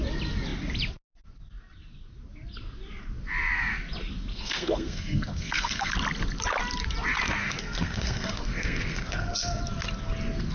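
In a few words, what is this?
crow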